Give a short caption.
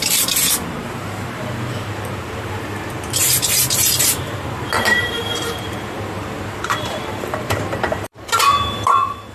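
Aerosol air-freshener can sprayed in two hissing bursts.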